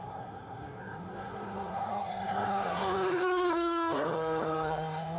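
Radio-controlled Corsair model plane making a low pass: the whine of its motor and propeller grows louder, peaks a little under four seconds in, and drops in pitch as the plane flies by.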